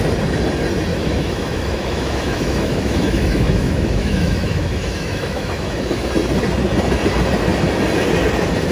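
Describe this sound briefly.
Manifest freight train rolling past, its steel wheels clacking over the rail joints in a continuous loud rumble that swells and eases a little in level.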